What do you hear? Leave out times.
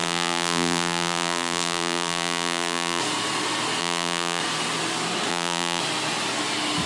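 Canister vacuum cleaner running steadily as its floor head is pushed back and forth.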